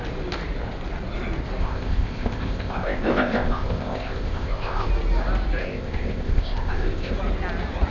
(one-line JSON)
{"title": "Songshan Airport, Songshan District, Taipei City - in the Airport", "date": "2012-11-09 12:53:00", "latitude": "25.06", "longitude": "121.55", "altitude": "9", "timezone": "Asia/Taipei"}